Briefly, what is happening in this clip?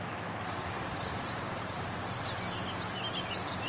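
Songbirds singing.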